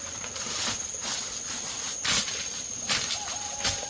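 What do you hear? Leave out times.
Scattered sharp knocks over a steady high-pitched tone.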